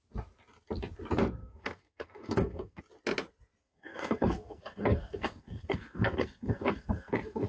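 A screw being turned by hand with a screwdriver into a plastic shower-head wall bracket: a run of short, irregular creaks and scrapes, sparse at first and coming thick and fast over the second half as the screw is tightened.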